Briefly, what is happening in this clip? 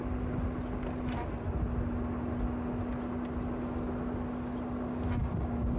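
Shallow river water rippling and flowing, with wind buffeting the microphone and a steady low hum underneath.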